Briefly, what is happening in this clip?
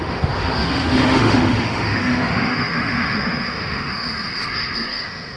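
Insects chirping steadily in a fast, even pulse.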